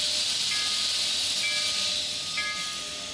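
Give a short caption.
Denver & Rio Grande Western narrow-gauge steam locomotive #340 standing with steam hissing from its cylinders.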